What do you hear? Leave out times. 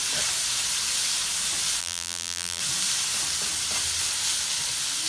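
Meat sizzling in a hot pan as it is stir-fried, a steady frying hiss with occasional sharp clinks of the utensil against the pan.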